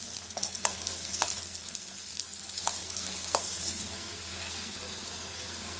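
Sliced garlic sizzling as it fries in hot oil, stirred with a perforated metal skimmer that clicks and scrapes against the metal pan several times.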